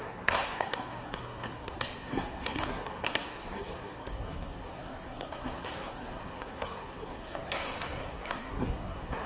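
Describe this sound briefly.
Roller hockey play heard from a helmet camera: inline skate wheels rolling on the rink floor, with frequent sharp clacks of sticks and puck and faint shouts from players.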